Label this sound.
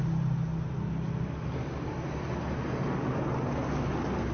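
vehicle engine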